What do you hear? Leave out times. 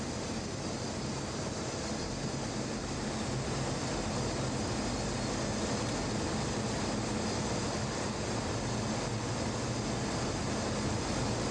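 Steady flight-deck noise of a Boeing 737 on short final approach: an even rush of air with a low hum underneath, without a break.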